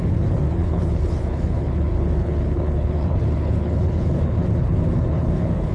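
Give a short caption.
Maruti Suzuki Baleno heard from inside the cabin while driving: a steady low rumble of engine and road noise, its engine note drifting slowly.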